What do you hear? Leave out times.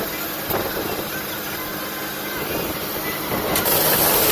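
Vishal 408 combine harvester running steadily with a low engine hum while its unloading auger empties grain.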